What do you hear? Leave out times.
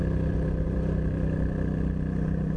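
Yamaha Ténéré 700's 689 cc CP2 parallel-twin running through its stock exhaust at low, steady revs while riding.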